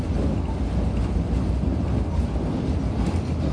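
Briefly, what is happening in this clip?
Passenger train running at speed, heard from inside the carriage: a steady low rumble of wheels on the rails and running noise.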